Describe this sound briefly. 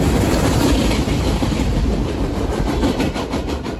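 Freight train's boxcars rolling past close by, steel wheels clacking over the rail joints.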